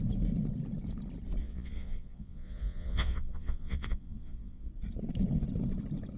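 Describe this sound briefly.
Scuba diver breathing through a regulator underwater, in a slow steady cycle.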